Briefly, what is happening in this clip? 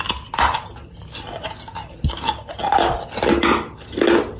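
Close-up crunching and chewing of hard, gritty Mexican clay pot pieces.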